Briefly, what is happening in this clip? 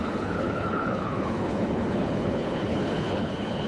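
Rinkai Line 70-000 series electric commuter train pulling out of a station and running past. Its wheels rumble on the rails, and its traction motors give a whine that climbs slowly in pitch as it gathers speed.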